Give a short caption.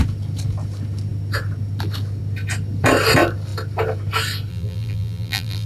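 Kittens playing on the floor of a pen: scattered scratches, rustles and light taps.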